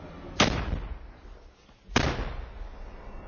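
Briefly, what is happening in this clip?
Weapons fire.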